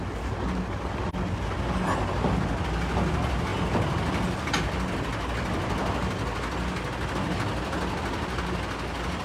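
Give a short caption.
A heavy vehicle engine running steadily.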